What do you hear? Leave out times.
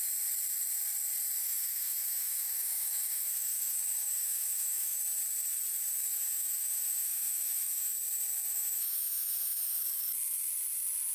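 Angle grinder spinning a sanding disc on a foam backing pad, sanding a pine block with a steady high whine.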